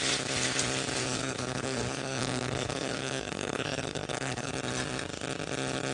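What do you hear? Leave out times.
A steady mechanical hum with an even pitch, like a small motor running.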